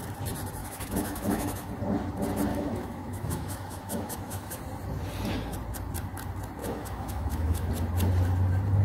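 Felt-tip marker pen scratching across a wooden bow riser in short, quick strokes as the grip is marked out for shaping. A low hum swells near the end.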